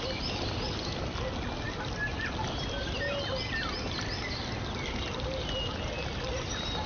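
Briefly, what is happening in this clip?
Birds chirping over a steady rushing hiss like running water.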